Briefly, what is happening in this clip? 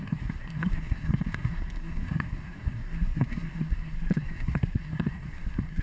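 Wind buffeting a GoPro's microphone while a Trek Fuel EX full-suspension mountain bike's tyres rumble over a dirt trail at speed, with frequent clicks and rattles as the bike jolts over bumps.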